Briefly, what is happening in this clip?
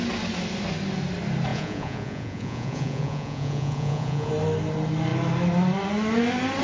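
Audi S1 Quattro rally car's turbocharged five-cylinder engine running at a steady pitch.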